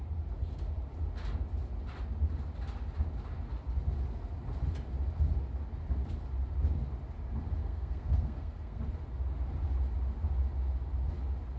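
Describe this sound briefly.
Cable-hauled airport people-mover tram running on rails, heard from on board: a steady low rumble with scattered sharp clicks.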